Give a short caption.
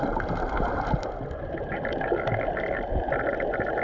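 Muffled underwater noise picked up by a submerged camera: water rushing and bubbling continuously.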